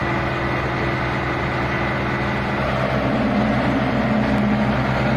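Diesel engines of a New Holland 3630 and a John Deere tractor running hard against each other in a tug-of-war, pulling under heavy load. The engine sound steps up about two and a half seconds in as the tractors strain and the wheels begin to spin.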